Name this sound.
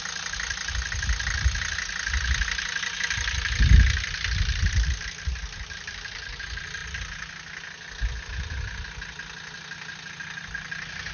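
diesel engine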